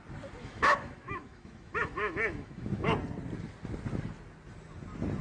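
A dog barking at a cat in separate short barks: one sharp bark about a second in, a quick run of three short, higher barks about two seconds in, then another bark and a last one near the end.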